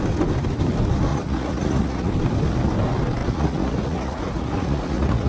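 Strong wind buffeting the microphone, a steady low rumble, with one short knock near the end.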